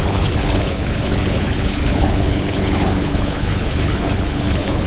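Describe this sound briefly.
Steady outdoor rumble and hiss with a constant low hum underneath.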